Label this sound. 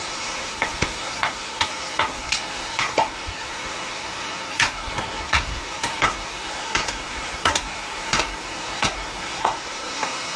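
hand tool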